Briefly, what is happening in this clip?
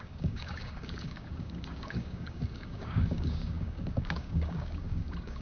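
Water splashing and knocks as a landing net is dipped in and lifted out with a fish beside a float tube, over a low rumble of wind on the microphone.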